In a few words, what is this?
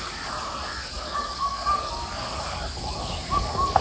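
bird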